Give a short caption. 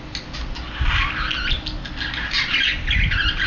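Budgerigars chattering in short chirps and squawks that come in bursts.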